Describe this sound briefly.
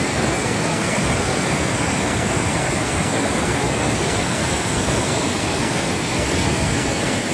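Tall waterfall rushing in a steady, unbroken roar, with a thin steady high whine running over it.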